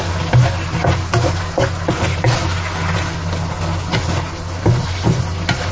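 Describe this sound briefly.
Wooden spatula stirring fish pieces and bok choy in a wok of simmering sauce: irregular scrapes and taps on the pan.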